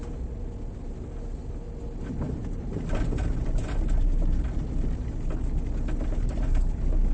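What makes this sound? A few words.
vehicle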